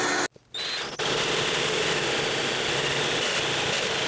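Cordless drill running a hole saw steadily through a floor-tile desktop, cutting a round hole, after a brief start-up about half a second in.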